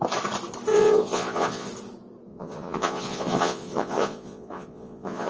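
Small hard objects being rummaged through and handled: a series of short, irregular clattering and rustling sounds.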